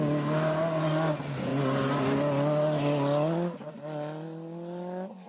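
Rally car engine revving hard, its pitch climbing, dropping at a gear change about a second in, then climbing again before easing off about three and a half seconds in, with tyre noise on loose gravel.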